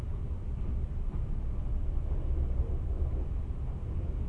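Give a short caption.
Kintetsu 26000 series Sakura Liner electric train heard from inside the passenger car while running: a steady low rumble of the wheels on the track.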